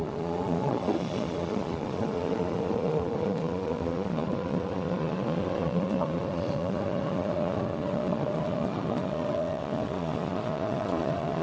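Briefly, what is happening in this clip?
Kintetsu electric commuter train heard from the driver's cab as it gathers speed: the traction motors whine in a slowly rising pitch over the steady rumble of the wheels on the rails.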